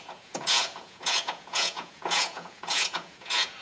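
A screw being turned into a drilled hole by hand with a screwdriver: about seven raspy turning strokes, roughly two a second.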